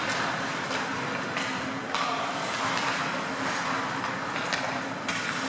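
Live ice hockey play in a rink: skates scraping on the ice, with a handful of sharp clacks of sticks and puck, the sharpest about four and a half seconds in, over a steady low hum.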